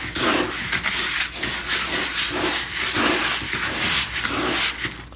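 A hand mixing dry trout chow with egg yolks in a plastic bucket: repeated rustling, scraping strokes, about two a second.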